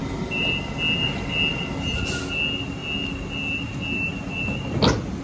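Door-closing warning beeps of a Sydney Trains Waratah (A set) double-deck train: a rapid steady beeping at one high pitch, about four beeps a second, over the low hum of the train. The beeping stops about four and a half seconds in and is followed at once by a short, loud burst of noise.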